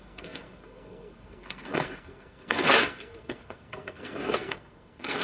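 Stud extractor on a long bar being heaved against a seized, corroded cylinder-head stud in an aluminium engine block, giving several short, harsh bursts of creaking and scraping. The loudest comes about two and a half seconds in and a sharp one near the end.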